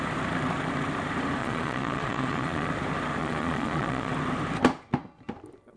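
Food processor motor running steadily as it grinds ground meat together with processed onion and herbs, then cutting off abruptly about four and a half seconds in. A sharp click and a few lighter knocks follow.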